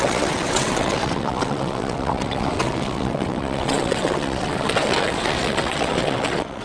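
Ocean surf washing on a beach, with wind buffeting the microphone; the level dips about six and a half seconds in.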